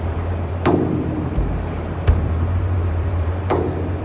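A steady low hum with three faint sharp clicks, about one every second and a half.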